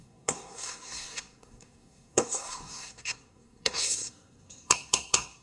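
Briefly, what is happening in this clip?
Slotted metal spoon stirring thick mashed potatoes in a stainless steel pot.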